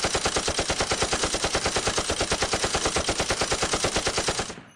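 Rapid burst of machine-gun-like fire, about a dozen shots a second, held steady for several seconds and fading out near the end.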